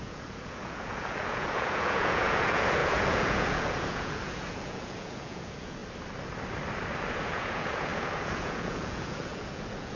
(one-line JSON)
{"title": "Patmos, Kipon, Griechenland - Brechende Wellen", "date": "2003-06-14 14:13:00", "description": "Kiesstrand\nJuli 2003", "latitude": "37.31", "longitude": "26.53", "altitude": "4", "timezone": "Europe/Athens"}